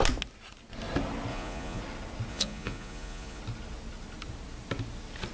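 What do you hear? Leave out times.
Handling noise from a handheld camera.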